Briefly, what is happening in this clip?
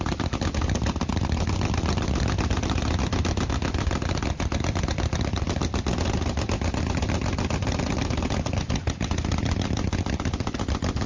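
Sixteen water-cooled .303 Vickers machine guns firing together in one long burst of continuous, overlapping automatic fire.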